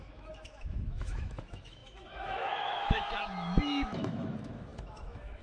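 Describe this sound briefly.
Floorball in play: sharp clicks of sticks striking the plastic ball and each other.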